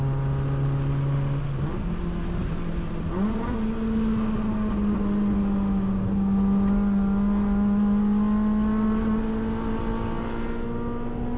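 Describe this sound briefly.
Toyota 4A-GE 20-valve 1.6-litre naturally aspirated inline-four, heard from inside the cabin while driven hard on track. The engine note climbs, holds and drops in pitch several times as the car accelerates, shifts and slows for corners.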